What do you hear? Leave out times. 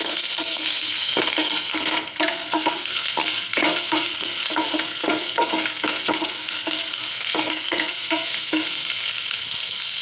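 Sliced shallots sizzling in hot oil in a pan as they are sautéed, with frequent scrapes and clicks of the stirring utensil against the pan over a steady frying hiss.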